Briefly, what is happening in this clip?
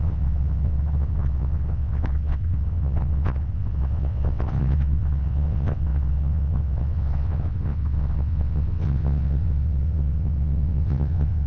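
Touring motorcycle's engine running under way, with wind rushing over the microphone.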